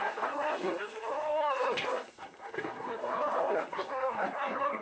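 Domestic hens clucking, a near-continuous run of wavering calls that rise and fall in pitch.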